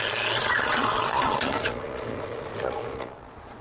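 Lelit Bianca espresso machine's rotary pump running steadily, pushing hot water through the group to heat the portafilter, with a few light metal clicks; the pump stops a little over three seconds in.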